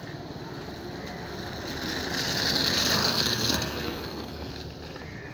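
A car driving past close by on a wet dirt lane. Its engine and tyre noise swell to a peak about two and a half seconds in, then fade away.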